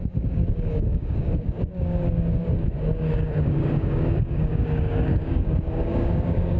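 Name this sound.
car engine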